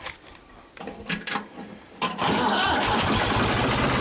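Ford 3000 tractor engine being started: a few clicks and knocks, then the engine catches about two seconds in and settles into a steady idle.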